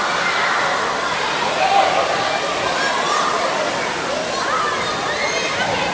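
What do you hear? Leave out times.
Crowd din at an indoor water park: many overlapping voices and children's shouts over the steady rush and splash of pool water. It is loud throughout.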